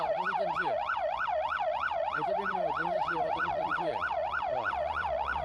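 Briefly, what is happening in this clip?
Emergency vehicle siren in a fast yelp.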